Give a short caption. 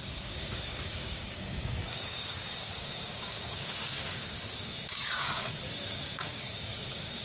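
Metal ladle stirring curry in an iron kadai.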